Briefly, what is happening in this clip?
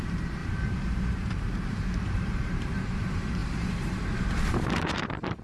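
Steady low road and engine rumble heard inside a moving car's cabin.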